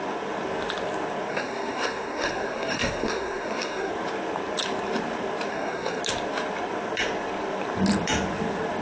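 Metal fork clicking and scraping against a plate as pieces of herring are picked up, with soft chewing between. Several sharp clicks stand out, the loudest in the second half.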